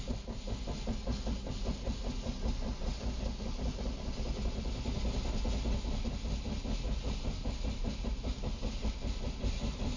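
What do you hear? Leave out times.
Wheels of a CSX Tropicana juice train's refrigerated boxcars rolling along the rails at close range: a steady low rumble with a continuous clickety-clack.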